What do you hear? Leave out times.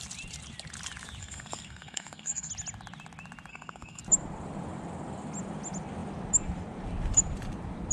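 Wild birds calling outdoors.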